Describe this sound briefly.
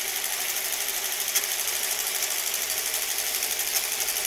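Sewing machine stitching steadily at an even, rapid rate as fabric feeds under the presser foot.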